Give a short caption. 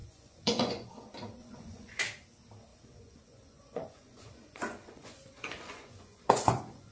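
Stainless-steel pots, bowls and utensils clinking and knocking as they are handled and set down: a scattered series of separate sharp clanks with quieter clatter between them.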